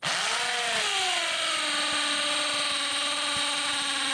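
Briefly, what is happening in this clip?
Corded electric drill with a hole saw boring into a wooden strip, a steady high whine under load.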